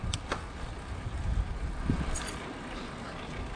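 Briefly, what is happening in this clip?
Wind buffeting the microphone of a camera on the move, a loud low rumble.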